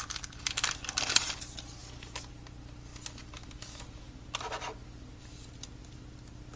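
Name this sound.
packaging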